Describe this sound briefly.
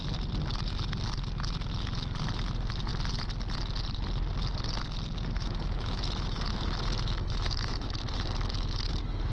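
Steady rumbling wind and road noise from riding a two-wheeler through city traffic, loud and unbroken, with no clear engine note standing out.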